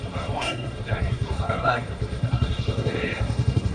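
An engine running nearby with a low, fast, even throb, under the voices and calls of a large crowd.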